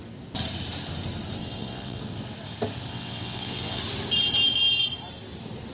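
A motor vehicle passes close: its noise starts suddenly about half a second in and grows louder, with a short horn toot near the end before it falls away.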